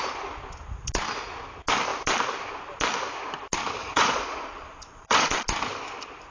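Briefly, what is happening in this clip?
Handgun shots from several shooters firing a timed series, including a Colt Python revolver: about eleven sharp, echoing shots at uneven intervals, some in quick pairs and a fast triple.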